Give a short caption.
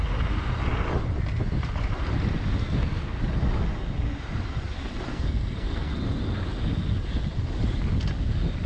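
Wind buffeting an action camera's microphone as a freeride mountain bike rolls fast down a dirt trail, with steady tyre noise and frequent small knocks and rattles from the bike over bumps.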